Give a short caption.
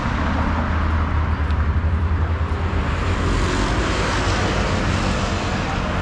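Road traffic on a city street: cars driving past.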